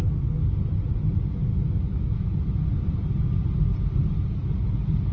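Airliner cabin noise during the landing roll on the runway: a steady, loud low rumble heard through the fuselage.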